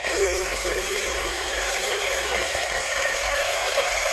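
Electric surface water pump switching on suddenly and running with a steady whirring hum, a steady tone in it fading after about three seconds. It stops at the end. It is being test-run after an air leak at its inlet connector was sealed with a rubber washer.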